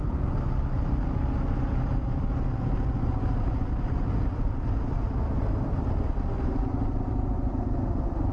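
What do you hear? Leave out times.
Single-cylinder or twin adventure motorcycle engine running at road speed from the rider's own bike, mixed with steady wind rush.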